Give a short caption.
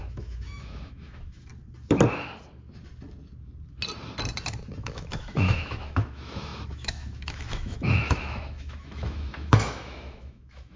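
A series of irregular knocks and clinks, like hard parts or tools being handled and set down.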